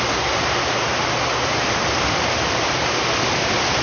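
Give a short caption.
Heavy rain pouring down onto puddled ground: a steady, even hiss of downpour.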